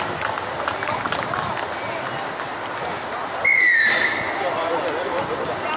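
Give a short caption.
Running footsteps and thuds on the grass.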